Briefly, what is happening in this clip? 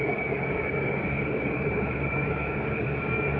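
Taipei Metro Circular Line train running at speed, heard from inside the car: a steady high electric motor whine over wheel and track rumble.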